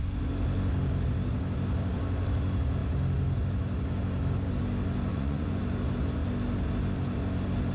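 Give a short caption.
Suzuki GSF600 Bandit's warm inline-four engine idling steadily during a vacuum leak test on its carburettor intake boots.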